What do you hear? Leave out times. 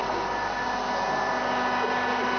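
Hydraulic press for camellia-seed cakes running with a steady whine made of several held tones.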